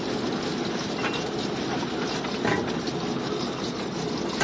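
Rotary borewell drilling rig's engine running steadily, with three sharp knocks from the drill pipe: about a second in, near the middle, and a louder one near the end.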